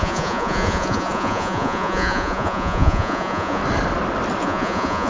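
Fast river rapids rushing steadily, with gusts of wind buffeting the microphone.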